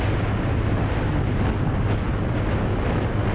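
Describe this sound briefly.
BMW K1200R's inline-four engine running steadily at road speed under heavy wind rush over the microphone.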